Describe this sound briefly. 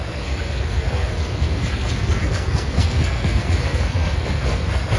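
Freight train of coal cars rolling past, steel wheels clicking in a steady rhythm over the rail joints above a low rumble.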